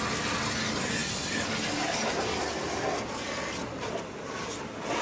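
High-pressure washer jet blasting water onto a scooter's body, a loud steady hiss and spatter of spray that dips briefly about three and a half seconds in.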